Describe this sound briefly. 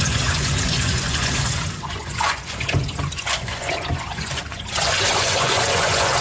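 Water sloshing and splashing as hands swish fresh grass jelly leaves around in a plastic colander of water, with a few sharper splashes.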